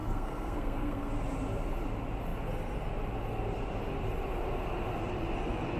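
An electric commuter train coming into the underground station through the tunnel, a steady rumbling wash of rail noise with no clear breaks.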